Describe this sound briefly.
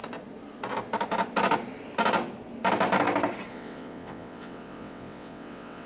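A door lock and handle being worked as the unit's door is unlocked and opened: several clusters of rapid metallic clicks and rattles.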